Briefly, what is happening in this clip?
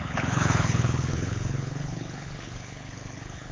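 Small motorcycle passing close by.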